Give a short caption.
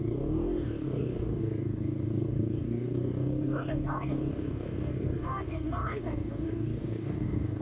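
Quad bike engine running continuously as it is ridden, its pitch rising and falling with the throttle, with a few short, higher-pitched wavering sounds at several moments.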